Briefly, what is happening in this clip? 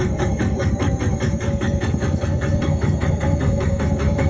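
Indesit front-loading washing machine running on a quick wash: a steady mechanical running noise with a fast, even pulsing.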